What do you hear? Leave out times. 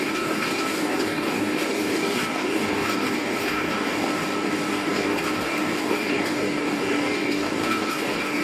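A tractor-driven three-point PTO slurry mixer running under load, a loud steady mechanical drone with a steady low hum and a higher whine, as its propeller churns the slurry and stirs up the floating crust.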